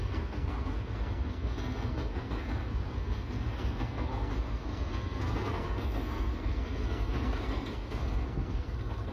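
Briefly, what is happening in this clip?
Loaded double-stack container well cars of a freight train rolling steadily past, with wind rumbling on the microphone.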